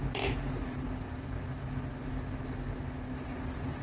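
A single sharp snip about a third of a second in: scissors cutting the crochet thread after the piece is finished. A faint steady low hum runs underneath.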